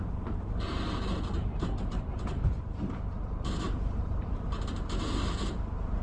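Harbour ambience beside moored fishing boats: a steady low rumble with several short bursts of hissing.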